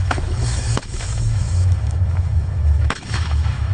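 Small Keller 'China-Böller A' firecrackers going off in short, sharp bangs, the two strongest about one and three seconds in, with fainter cracks between. They are small crackers with a modest bang, called 'süß' (cute).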